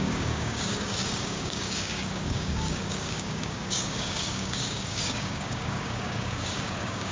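Meatballs grilling over a fire: steady crackling and sizzling, with a few sharper pops, over a continuous low hum.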